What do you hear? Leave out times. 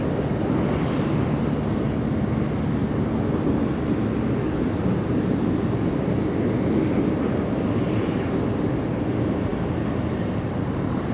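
Steady low mechanical drone with a hiss over it, from a docked submarine's diesel engine running to charge its batteries.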